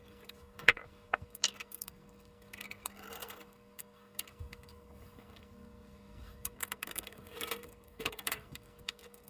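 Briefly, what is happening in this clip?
Scattered clicks, clinks and knocks of metal parts and hand tools being handled while a scanner's photomultiplier and mirror assembly is taken apart. A faint steady hum runs underneath.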